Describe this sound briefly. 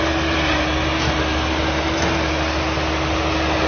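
Heavy diesel engines of a dump truck and excavator running steadily, their pitch wavering slightly, with a few sharp knocks.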